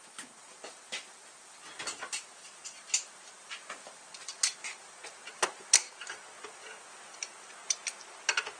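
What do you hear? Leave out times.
Irregular sharp metallic clicks and clinks from locking pliers and a steel tie rod held in a bench vise, as the rod's threaded-rod splice is turned and tightened.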